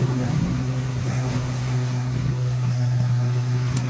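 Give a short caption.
Boat engine running with a steady low hum.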